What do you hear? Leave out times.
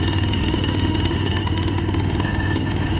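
Truck-mounted borewell drilling rig drilling with compressed air: the down-the-hole hammer pounds rapidly and the air blows rock dust out of the borehole, over the rig's engine running. The noise is loud and steady throughout.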